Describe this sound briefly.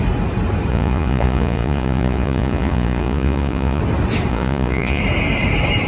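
Car assembly-line factory ambience: a steady low machinery rumble.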